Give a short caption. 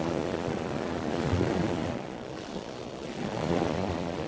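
Wind gusting across the microphone.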